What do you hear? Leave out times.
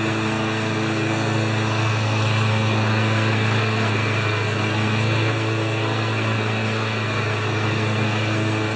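Briggs & Stratton Quantum 190cc single-cylinder engine on a Craftsman push mower running steadily at speed.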